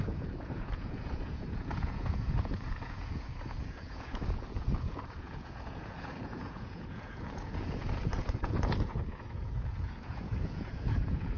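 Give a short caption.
Mountain bike ridden fast down a forest singletrack: wind buffeting the camera microphone over the rumble and rattle of tyres and bike, with a few sharp knocks as it hits bumps.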